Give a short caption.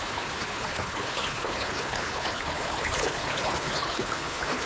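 Fast, rocky trout stream rushing steadily.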